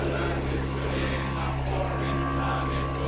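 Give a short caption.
Small outboard motor on an inflatable rib running at a steady speed, a constant drone over a steady hiss.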